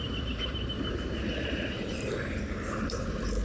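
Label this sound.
traffic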